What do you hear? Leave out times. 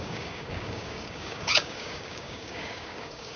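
Riding noise from a fixed-gear bicycle: a steady rushing of tyres on pavement and wind on the microphone, under a faint steady hum.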